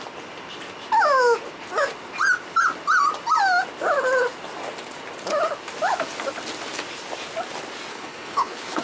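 Young golden retriever puppies squealing and whimpering while they play-fight. A quick run of about eight short, high squeals, each sliding down in pitch, comes between about a half and four seconds in, then a few fainter squeaks follow.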